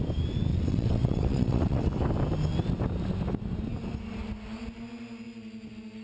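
Quadcopter's four brushless motors and 9-inch propellers spinning up with rough, gusty noise as it lifts off. From about four seconds in they settle into a steady, even hum in flight.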